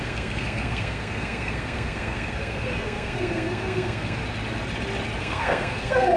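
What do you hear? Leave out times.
Battery-powered TrackMaster toy train engine running along plastic track, its small electric motor giving a steady hum.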